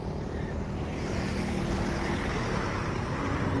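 Highway road traffic: engine and tyre noise from passing vehicles, swelling about a second in and easing toward the end.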